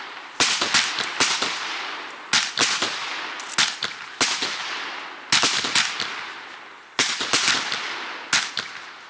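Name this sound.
firework cake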